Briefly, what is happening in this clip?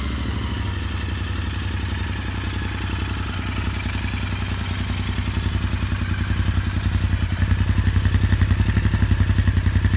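Royal Enfield Interceptor 650's parallel-twin engine starting at once and settling into a steady idle.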